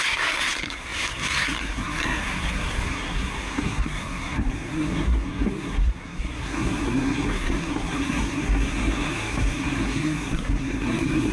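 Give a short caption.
Speedboat engine running at speed under heavy wind buffeting on the microphone, with water rushing and spray hitting the boat.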